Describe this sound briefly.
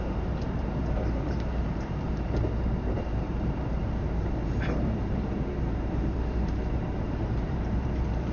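Running noise of a JR West 221 series electric train heard from inside, just behind the cab: a steady rumble of wheels on rails over a low motor hum. Scattered sharp clicks and knocks.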